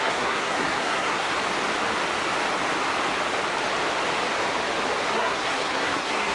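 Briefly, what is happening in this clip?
Amidagataki, a waterfall about 60 m high, pouring into its plunge pool: a loud, steady rush of falling water.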